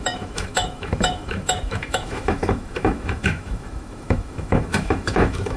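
Stock Intel CPU cooler being wiggled back and forth to free it from the processor, giving irregular light plastic clicks and taps, with a couple of sharper knocks near the end. Cold thermal paste is still holding the cooler to the CPU.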